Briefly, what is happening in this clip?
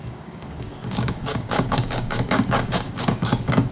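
Ratcheting hand screwdriver driving screws into a plastic kayak grommet block: a few knocks.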